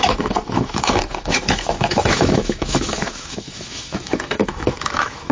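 Unboxing handling noise: a white cardboard inner box is flipped open, its flaps scraping and knocking, and a wrapped packet rustles and crinkles as it is pulled out, in quick irregular bursts.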